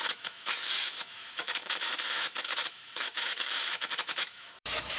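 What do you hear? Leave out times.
Air carbon arc gouging: a copper-coated carbon rod arcing on the steel of a Caterpillar 637E scraper's worn ejector rails while compressed air blows the molten metal away.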